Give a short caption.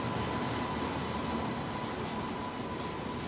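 Express train hauled by an electric locomotive rolling into a station platform, with a steady rumble of wheels on the rails.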